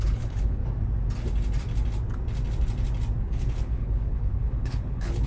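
Steady low rumble of a moving passenger train, heard from on board, with repeated short bursts of rapid clicking or rattling.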